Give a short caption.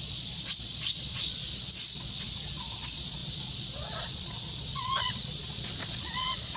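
Forest ambience: a steady high insect drone with short, repeated rising-and-falling chirping calls.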